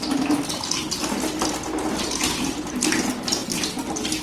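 Kitchen tap running into a metal sink, the stream splashing unevenly over hands rinsing sausages under it.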